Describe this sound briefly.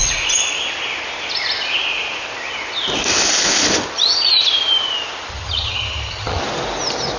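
Woodland birds chirping over quiet forest ambience.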